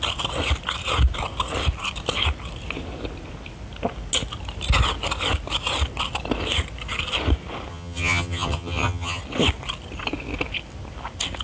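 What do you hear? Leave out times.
A person chewing a mouthful of shaved ice, crunching it in bursts of fine crackles with short pauses between.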